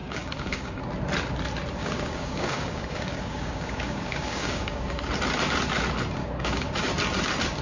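Plastic bag of dry cornbread mix crinkling and rustling as it is squeezed and emptied into a bowl, a dense run of light clicks that gets busier near the end.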